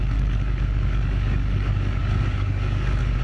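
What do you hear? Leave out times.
Briggs & Stratton Animal single-cylinder four-stroke kart engine running flat out at racing speed, a steady, unbroken note.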